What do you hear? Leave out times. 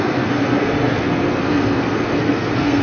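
A steady mechanical hum with an even whoosh, unchanging throughout.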